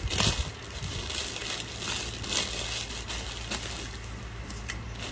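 Rustling and crinkling of clothes being pulled off over the head and peeled down the legs, in short bursts a second or so apart, loudest in the first half-second.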